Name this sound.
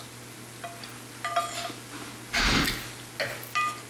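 chime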